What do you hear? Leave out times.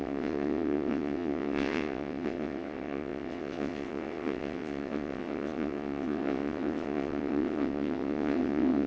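Train running along the track.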